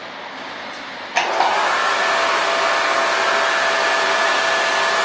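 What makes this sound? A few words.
blower motor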